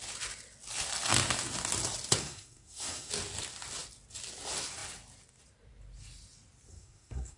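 Plastic cling film crinkling and rustling as it is peeled off a bowl of risen bread dough, in several pulls with a sharp crackle about two and a half seconds in. It then goes quieter, with two short low thumps near the end.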